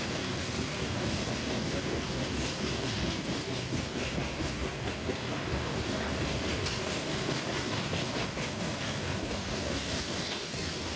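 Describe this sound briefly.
Freight cars of a CSX coil train rolling past close by, wheels clacking steadily over the rail joints.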